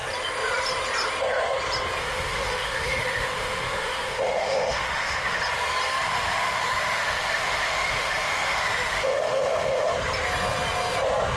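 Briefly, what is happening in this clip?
Electric motors and plastic-and-metal gearboxes of a radio-controlled Huina excavator whining as it works its boom, bucket and tracks in mud.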